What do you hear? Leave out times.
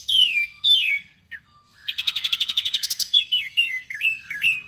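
Olive-winged bulbul (kapas tembak) singing.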